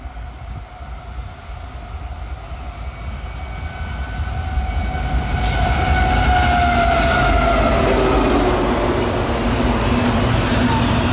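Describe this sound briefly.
A Norfolk Southern intermodal train led by an ES44AC and an SD70ACe locomotive approaches and passes.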